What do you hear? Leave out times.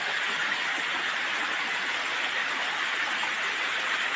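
Running water from a small waterfall and the rocky stream below it.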